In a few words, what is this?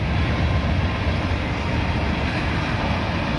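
freight train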